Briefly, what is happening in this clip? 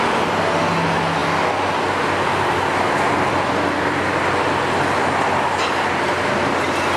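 Kiesel KMC 600 demolition excavator's Isuzu six-cylinder diesel running steadily under working load, its hydraulics driving the long boom, with a few faint knocks.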